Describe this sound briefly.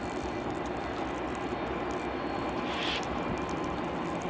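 Double-stack container freight train rolling past: a steady rumble and clatter of wheels on rail, with a thin steady whine over it and a few brief high squeaks.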